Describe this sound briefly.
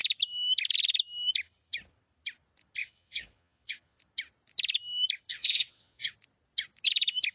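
Prenjak songbird lure call: loud, high-pitched chirping phrases repeated over and over with only short breaks, the agitated 'ribut' calls played to draw in wild prenjak.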